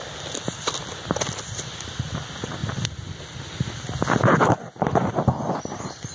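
Crunching and scuffing on loose gravel with scattered small clicks, and a louder rustling burst about halfway through.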